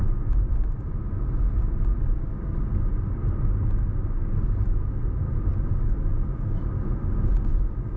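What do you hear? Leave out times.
Car driving along: a steady low rumble of road and engine noise, with a few faint clicks scattered through it.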